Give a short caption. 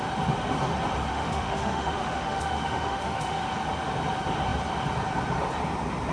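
Kawasaki C151 metro train running along the line, heard from inside the car.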